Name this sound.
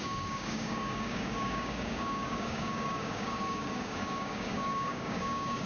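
reversing alarm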